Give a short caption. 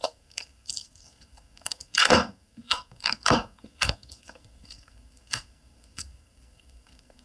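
Glossy slime squeezed and kneaded by hand, making irregular short sticky clicks and pops.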